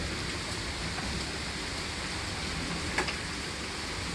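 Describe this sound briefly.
Heavy downpour of rain mixed with hail, a steady dense hiss, with a few sharp ticks standing out.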